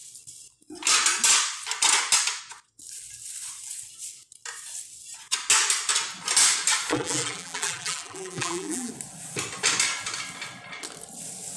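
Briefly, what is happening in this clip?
Interchangeable metal non-stick plates of a Kenwood 3-in-1 sandwich maker clattering and scraping against one another as they are handled and stacked, in irregular bursts, with some rustling of plastic packaging.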